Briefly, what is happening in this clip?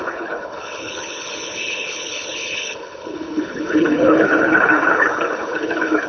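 Scuba regulator breathing underwater.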